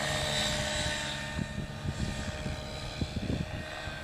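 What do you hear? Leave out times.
Align T-REX 700 radio-controlled helicopter in flight.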